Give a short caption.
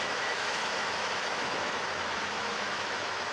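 Loram RG314 rail grinder train passing while at work: a steady, loud rushing noise that mixes its grinding and machinery. The water cannon on its rear car is spraying the trackside to put out fires started by grinding sparks.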